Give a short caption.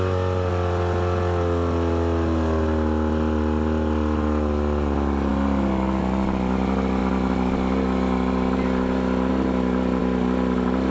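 Mercury Thunderbolt 500 50 hp four-cylinder two-stroke outboard running just after being started by key. Its speed wanders up and down at a fast idle.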